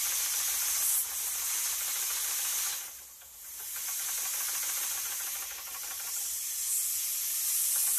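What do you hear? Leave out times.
Vintage Märklin model steam engine running on compressed air: a steady hiss of escaping air, with moisture blowing out of its leaking sight glass.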